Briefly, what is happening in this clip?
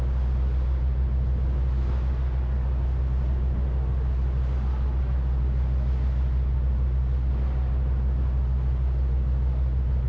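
A boat's engine running steadily at constant speed: a loud, even low drone with a deep hum that does not change.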